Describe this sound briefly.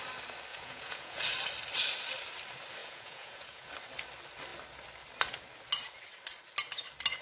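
Kitchen cooking sounds in several short cuts.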